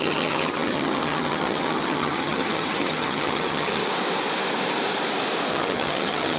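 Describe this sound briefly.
Swollen, muddy floodwater rushing steadily over a road after heavy downpours.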